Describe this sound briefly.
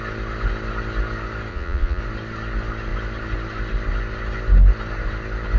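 Yamaha R15 V3's 155 cc single-cylinder engine running at steady cruising revs, with wind buffeting on the microphone.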